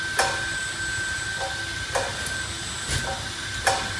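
Four sharp knocks at irregular intervals, roughly a second apart, over a steady high-pitched hum.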